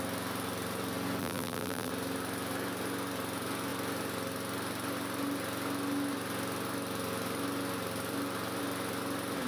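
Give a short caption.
Briggs & Stratton 3.5 hp single-cylinder four-stroke lawn mower engine running steadily at a constant speed after a drill-powered start.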